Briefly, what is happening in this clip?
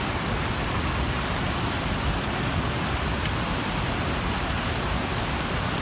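Large waterfall and river rapids, white water pouring over rocks: a loud, steady rush with no let-up.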